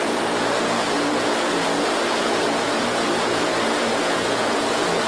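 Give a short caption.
MWfly aircraft engine running steadily on a test bench during its first run after assembly.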